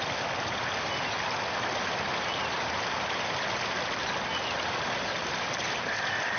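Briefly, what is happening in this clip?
Steady trickle and splash of running water from a backyard koi pond.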